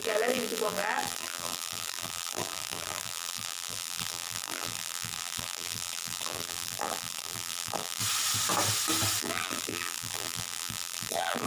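Raw prawns sizzling in hot oil in a metal pot while a metal ladle stirs them, with irregular scrapes and clinks of the ladle against the pot over a steady hiss of frying.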